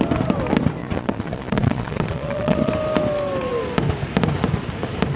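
Aerial fireworks bursting overhead: a rapid, irregular series of sharp bangs, some in quick doubles.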